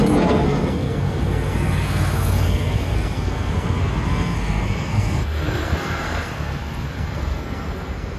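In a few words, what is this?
road traffic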